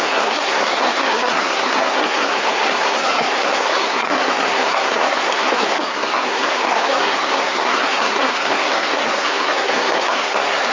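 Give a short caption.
Steady rain falling on forest leaves: an even, unbroken hiss.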